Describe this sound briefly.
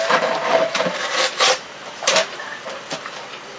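Packing tape being pulled and peeled off a small metal-framed laser engraver.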